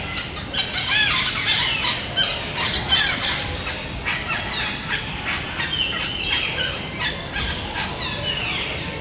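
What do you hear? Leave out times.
Several forest birds calling faintly.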